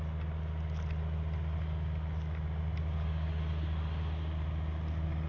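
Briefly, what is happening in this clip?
Kubota excavator's diesel engine running steadily, growing gradually louder.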